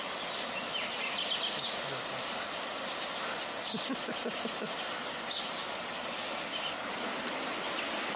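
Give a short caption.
Wild birds chirping over a steady background hiss.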